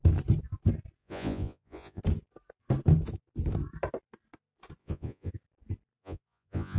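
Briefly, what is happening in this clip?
Cardboard action-figure box being handled while its snug outer cover is worked off: an irregular string of knocks, thunks and scraping of cardboard.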